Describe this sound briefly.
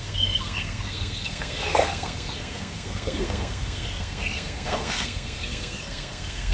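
Small birds chirping.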